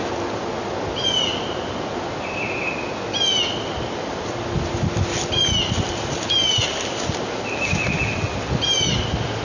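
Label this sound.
bird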